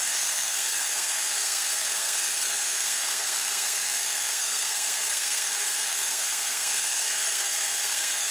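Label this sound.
drill press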